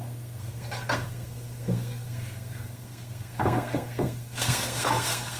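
Hands squishing and turning wet marinated chicken in a stainless steel bowl: soft wet rubbing and a few light knocks against the bowl, over a steady low hum. About four and a half seconds in, a steady hiss joins.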